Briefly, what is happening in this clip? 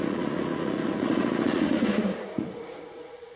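Electric-motor-driven piston air compressor running.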